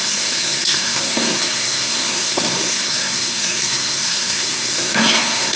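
Square sausage slices sizzling steadily as they fry in the fat that cooks out of them in a non-stick frying pan, with a few clicks and scrapes of a spatula in the pan, the loudest near the end.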